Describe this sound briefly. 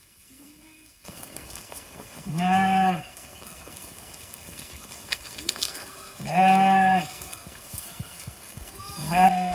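Sheep in a moving flock bleating.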